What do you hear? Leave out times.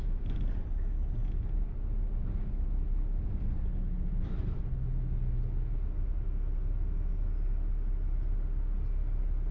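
Double-decker bus heard from on board.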